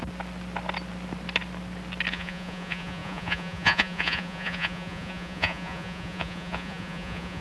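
Scattered light metallic clicks and clinks of small parts being handled, coming irregularly and sometimes in quick clusters, over a steady low hum.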